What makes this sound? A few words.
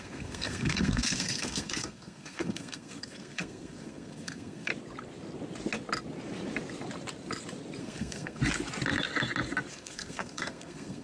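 fishing tackle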